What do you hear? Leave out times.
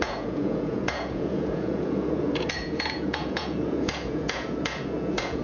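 Hand hammer striking red-hot rebar on an anvil while forging a blade.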